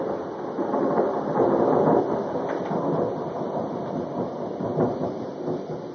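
Rolling thunder rumbling on without a break, loudest about one and a half seconds in.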